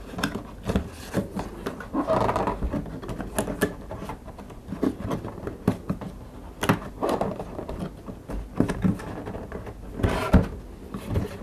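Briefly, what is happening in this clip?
Cardboard box being handled: scattered knocks, scrapes and rubbing as it is turned over and set down.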